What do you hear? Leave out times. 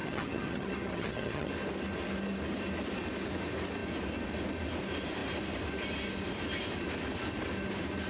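Freight train rolling through a grade crossing, wheels clicking and rumbling over the rails.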